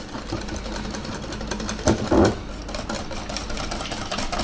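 A spoon stirring a thick batter of rice flour, liquid egg white and whey in a glass bowl, clinking and scraping against the glass in a rapid run of clicks. A short vocal sound comes about two seconds in.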